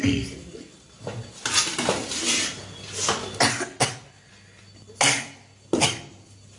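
Several coughs, set off by chilli fumes from the hot spiced khichu mixture, over the scrape and clink of a ladle stirring rice-flour dough in a steel pot.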